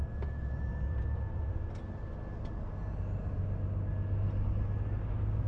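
Volvo FH460 truck's 13-litre six-cylinder diesel heard inside the cab: a steady low drone, growing a little louder as the truck gathers speed, with a brief low thump near the start and a few faint clicks.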